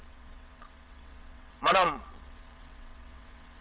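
Steady low electrical mains hum with faint steady overtones, picked up through the microphone's sound system. A man says one short word about two seconds in.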